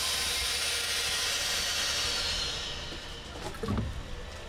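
Chamber vacuum packing machine letting air back into its chamber after sealing a bag: a loud hiss that starts suddenly and fades away over about three seconds. A short knock follows about four seconds in.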